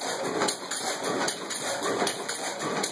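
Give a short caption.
Superior stationary gas engine running steadily while it drives an oilfield pumping power, its exhaust and moving parts giving a continuous, rapid, even knocking beat.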